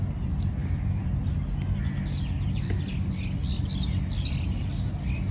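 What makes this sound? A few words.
bird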